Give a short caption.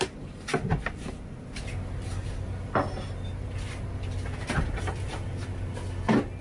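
Kitchen handling sounds: a plastic rice paddle knocking in a rice cooker's inner pot, a ceramic plate set down on the counter, and a refrigerator door opened. Heard as a series of separate knocks and clicks over a low steady hum.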